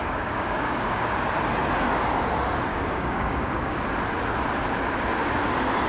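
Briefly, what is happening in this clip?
Boeing 747-400 airliner on final approach passing low overhead.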